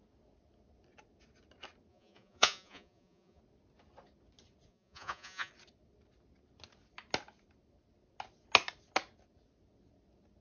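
Sharp clicks and snaps of a 4K Blu-ray steelbook case, its metal cover and plastic disc tray, being handled and shut. There is one loud click about two and a half seconds in, a small cluster of clicks around six seconds, and two loud snaps near the end, with quiet between.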